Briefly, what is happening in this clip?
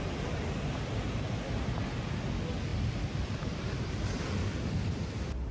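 Steady rush of ocean surf breaking on a sandy beach, mixed with wind rumbling on the microphone.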